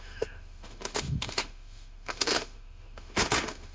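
Hard plastic VHS clamshell cases clacking and knocking as they are handled and set down, a few sharp clicks with the loudest knock about three and a half seconds in.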